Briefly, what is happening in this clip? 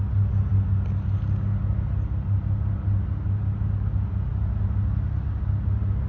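Bell 407 helicopter flying by.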